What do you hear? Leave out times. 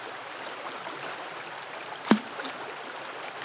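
Steady rush of flowing river water.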